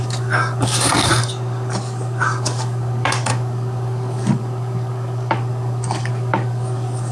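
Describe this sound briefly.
Steady low hum.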